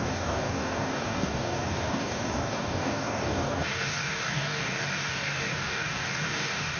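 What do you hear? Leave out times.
Steady jet aircraft engine noise.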